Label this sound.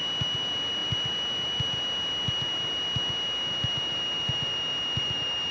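aircraft intercom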